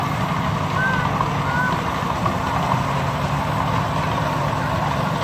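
A steady low engine hum, idling without change, with two brief faint chirps about a half and one and a half seconds in.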